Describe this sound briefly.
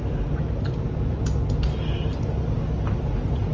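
Eating sounds: scattered light clicks and taps as sandwiches and fries are handled on a plate and chewed, over a steady low hum.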